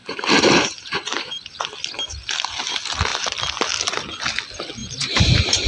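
Footsteps crunching through dry grass and straw stubble, with irregular crackles throughout and heavier steps just under half a second in and near the end.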